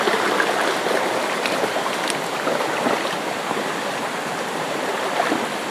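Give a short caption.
Shallow forest stream running over rocks, a steady rush of water.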